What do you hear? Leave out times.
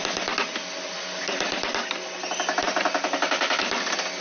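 Wooden mallet striking a chisel to chop a mortise in wood.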